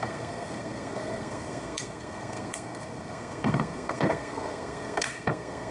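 Scattered sharp plastic clicks and knocks from hands handling a 12-volt plug and the switch of an AirTool portable compressor, with several close together a little under three and a half seconds in and a loud one about a second later.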